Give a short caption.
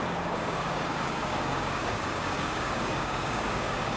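Steady traffic and engine noise around a car being fuelled at a gas pump.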